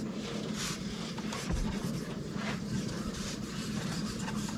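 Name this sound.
hand rubbing wood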